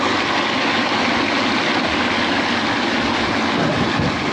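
Steady rush of splashing water from a pond fountain, with a couple of soft knocks near the end.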